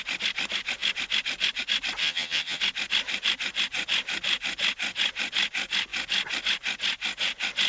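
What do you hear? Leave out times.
Bow drill friction fire: the bow sawed fast back and forth, the cedar spindle grinding in the cedar hearth board's notch in quick, even strokes.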